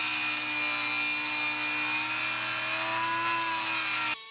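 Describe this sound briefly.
Handheld high-speed rotary tool running and cutting into the plastic of a tripod quick-release head.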